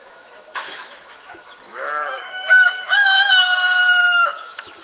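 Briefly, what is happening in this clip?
Farm animal calls.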